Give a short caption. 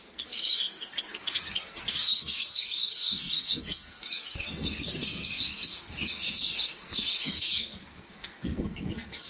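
A flock of white Java sparrows chirping, quick high chips coming in dense clusters one after another.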